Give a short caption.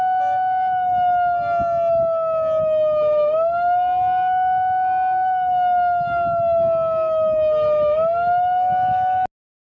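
Siren sounded for a minute of silence: a single wailing tone that jumps up quickly.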